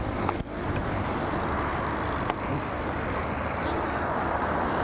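BMX bike rolling fast over pavement: steady rush of wind on the microphone with tyre rumble underneath, and a short knock about half a second in.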